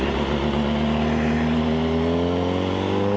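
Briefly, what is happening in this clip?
Sportbike's inline-four engine heard from on the bike.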